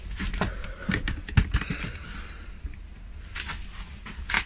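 Handling noise of a camera being set back on its tripod: scattered light clicks, taps and knocks over a steady low rumble.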